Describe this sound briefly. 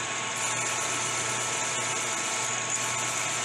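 Metal lathe running steadily with a twist drill in the tailstock chuck cutting into the breech of a spinning rifle barrel, pre-drilling the chamber ahead of boring and reaming.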